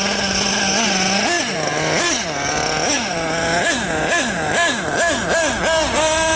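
Nitro RC buggy's small glow-fuel engine idling with a steady note, then revving up and down over and over, about twice a second, as the buggy drives off. It is running on a high-speed needle setting that the driver judges too rich.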